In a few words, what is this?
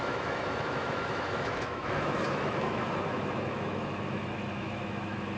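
lathe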